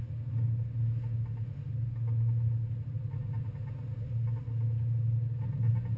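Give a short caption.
Steady low drone of an NY Waterway ferry's engines, heard from on board the vessel.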